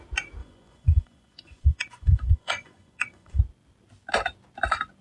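Handling noise of a handheld phone carried through rooms: scattered light clicks and a few soft low thumps, likely footsteps.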